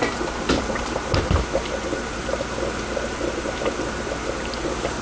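Covered pot of turkey wings in gravy simmering on the stove, faint bubbling and popping, with a couple of light knocks about one and a half seconds in.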